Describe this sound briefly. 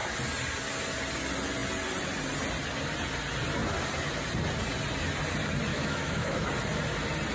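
Autoseamer duct line running: a steady machine hum.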